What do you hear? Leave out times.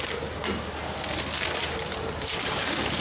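Newspaper masking being pulled off a car's front and crumpled, in several rustling bursts.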